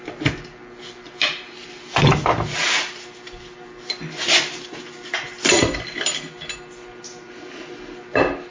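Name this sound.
power wrench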